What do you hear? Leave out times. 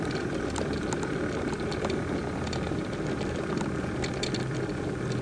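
Model goods train running along the track, heard from one of its wagons: a steady rattling rumble of wheels on rail with a faint whine, and scattered sharp clicks as the wheels cross rail joints and points.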